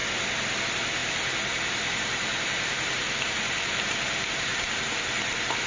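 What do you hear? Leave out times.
A band sawmill running: a steady, even mechanical hiss and hum of the blade and its drive, with no pauses or changes.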